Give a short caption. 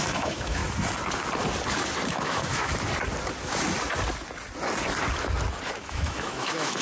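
Walking through dense brush: boots tramping through dry low shrubs while spruce branches scrape and swish against clothing and the camera, with irregular twig crackles throughout.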